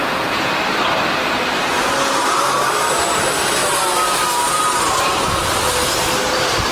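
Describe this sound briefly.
Sennebogen 870 material handler working: a steady machine running sound with a few sharp knocks as its grab drops bulk material into a truck bed.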